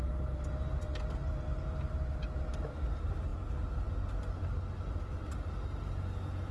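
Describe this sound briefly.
Air-cooled Porsche 911 flat-six engine and road noise heard from inside the cabin while driving.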